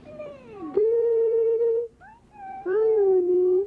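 A domestic cat meowing loudly: a couple of short, falling calls, then two long, drawn-out meows of about a second each.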